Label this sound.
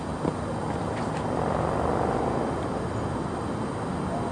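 ambient noise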